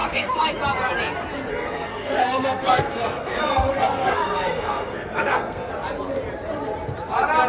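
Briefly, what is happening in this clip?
Many voices chattering and calling out at once, overlapping and echoing in a large indoor football hall: the sound of children playing football, with adults on the sidelines.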